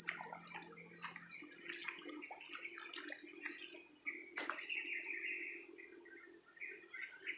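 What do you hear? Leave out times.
Shallow floodwater sloshing and splashing in uneven patches as someone wades through it, with a few sharp clicks, over a steady high-pitched whine.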